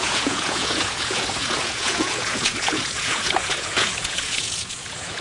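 Shallow water splashing and crackling as feet kick through the surf at the water's edge. It begins suddenly and dies down near the end.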